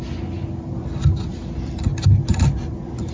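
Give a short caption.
Steady low hum with a faint steady tone, broken by scattered dull knocks and scrapes.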